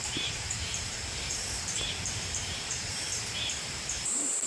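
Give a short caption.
Forest ambience.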